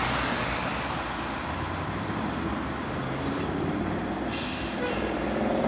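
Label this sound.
fire truck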